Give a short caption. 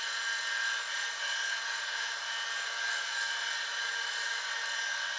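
Oil-lubricated friction test rig running. Its electric motor spins a steel ring against a metal test sample pressed under a 1 kg load, making a steady, loud, high-pitched metal-on-metal grinding whine.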